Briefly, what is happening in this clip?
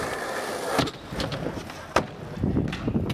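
Stunt scooter wheels rolling over the skatepark surface, with sharp clacks of the scooter's deck and wheels striking and landing.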